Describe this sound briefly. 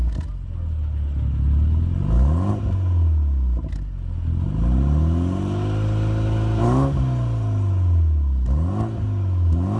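BMW 228i's turbocharged 2.0-litre four-cylinder free-revving through an Active Autowerke Signature aftermarket exhaust, heard at the twin tailpipes.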